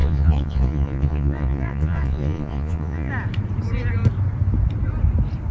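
Scattered distant shouts and calls of players and coaches on a football pitch, over a steady low rumble, with a few faint clicks.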